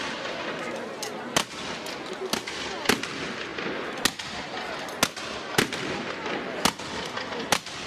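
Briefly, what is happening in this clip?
Shotguns firing repeatedly at a hanging rag-doll effigy: dozens of sharp blasts at irregular intervals, sometimes two or three in quick succession, over the steady chatter of a large crowd.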